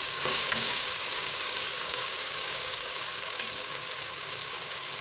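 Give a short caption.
Chopped tomatoes, peppers and onions sizzling in oil with tomato paste in a stainless steel pot, with a metal spoon clicking and scraping against the pot as they are stirred.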